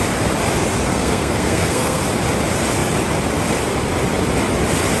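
Kuiseb River in flash flood: muddy floodwater rushing through the canyon in a steady, unbroken rush.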